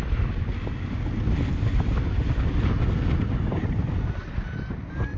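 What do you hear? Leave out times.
Airflow rushing over the action camera's microphone during a paraglider flight.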